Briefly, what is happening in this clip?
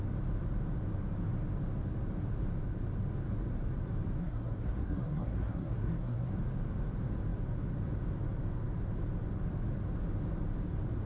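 A Fiat Egea (Tipo) hatchback's 1.6 diesel engine and its tyres cruising at motorway speed: a steady low rumble that keeps on without a break.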